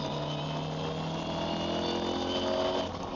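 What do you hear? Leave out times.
Ford Escort historic rally car's engine heard from inside the cabin, pulling hard through the gears.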